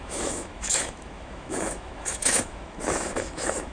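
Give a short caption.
Close-miked eating sounds from spicy Korean instant noodles: several bursts of slurping as noodles are sucked in, with wet chewing and light clicks in between.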